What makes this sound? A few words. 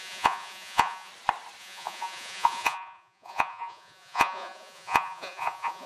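knife chopping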